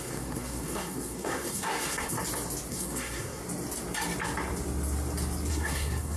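Chopsticks clicking and scraping against a frying pan and a plate as pieces of cooked meat are picked up and turned, with a few scattered clicks.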